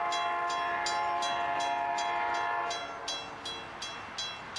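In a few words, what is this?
train horn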